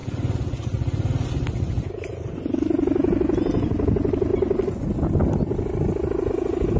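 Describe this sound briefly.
Small motorcycle engine running at low speed, a steady low rumble with a pulsing pitched drone.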